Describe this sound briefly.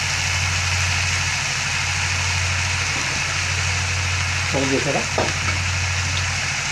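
Chopped green chillies, carrots, beans and capsicum sizzling steadily in hot oil in a metal kadai, a vegetable stir-fry under way.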